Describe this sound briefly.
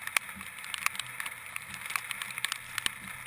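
Many raindrops ticking irregularly on a hood-mounted GoPro's waterproof housing, over a steady rush of wind and tyres on a flooded, rain-soaked road as the car drives through heavy rain.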